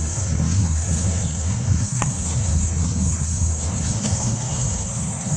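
Outdoor ambience: a steady high insect drone over a low rumble, with a few faint clicks.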